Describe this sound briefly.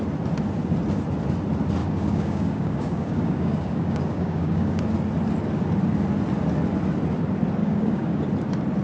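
Airbus A380 cabin noise beside the wing: a steady low rumble and hum from the four-engine airliner's engines and its rolling on the ground.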